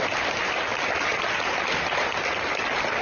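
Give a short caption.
Audience and people on stage applauding.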